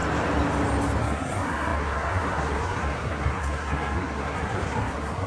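Street traffic going by: a steady wash of vehicle noise with a low rumble, easing off slightly toward the end.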